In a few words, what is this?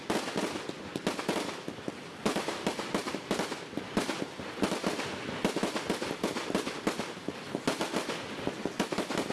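fireworks cake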